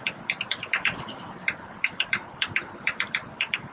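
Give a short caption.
Dark-eyed juncos and other small birds pecking at a seed cake and scattered seed on the snowy ground.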